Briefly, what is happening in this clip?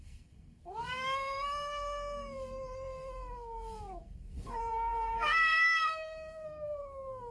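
Male domestic cat yowling.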